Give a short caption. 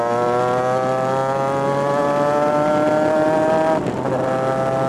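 Superkart's two-stroke racing engine at full throttle, close up on board.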